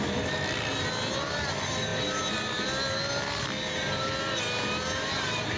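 Engine of a radio-controlled aerobatic model plane running as it hovers and tumbles, its pitch wavering up and down as the throttle is worked.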